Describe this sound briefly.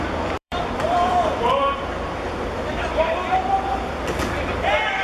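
Footballers' voices calling out in short shouts across the pitch, over a steady low rumble.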